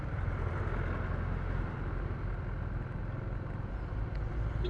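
A motorcycle riding along a road, its engine and the road noise steady, heard from a handlebar-mounted camera, with two faint clicks near the end.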